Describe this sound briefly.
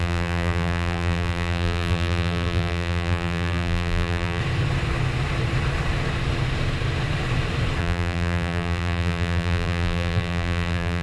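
Sport motorcycle engine running steadily at cruising speed, recorded from the bike itself, with wind rushing over the microphone.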